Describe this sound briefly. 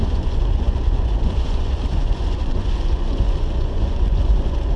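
Car cabin while driving in heavy rain: steady low engine and tyre rumble on the wet road, with rain hissing on the windshield.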